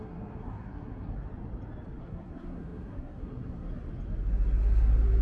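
Road traffic running steadily, with a deep low rumble that swells about four seconds in.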